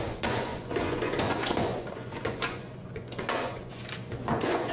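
A series of sharp, irregular metal knocks on a metal electrical box as a stubborn knockout is struck out of its side.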